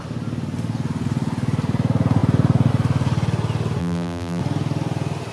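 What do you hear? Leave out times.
A motor vehicle's engine passing by.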